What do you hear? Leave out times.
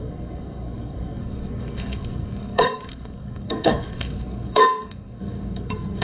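Kitchen clatter of food preparation: metal salad tongs clinking against a ceramic bowl and a knife cutting on a wooden board, as scattered single clicks and clinks over a quiet room.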